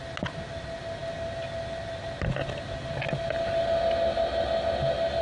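A steady, even-pitched hum, broken by a few sharp knocks: one about half a second in, then a short cluster and two more around two and a half to three and a half seconds in.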